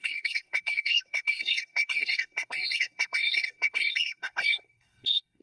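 Grey francolin calling: a loud, rhythmic run of shrill repeated notes, about two a second, that stops about four and a half seconds in, then one short note.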